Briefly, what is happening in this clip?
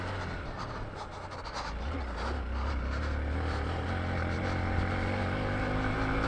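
Hero Xpulse motorcycle's single-cylinder engine running under way, its pitch climbing steadily as it accelerates.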